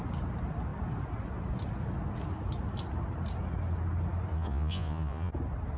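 Steady low outdoor rumble with scattered light clicks and clinks, and a brief falling squeak near the end.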